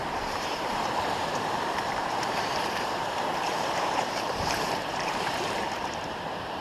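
Surf washing over shallow water at the shoreline, a steady rushing, with wind on the microphone. A brief low bump a little past the middle.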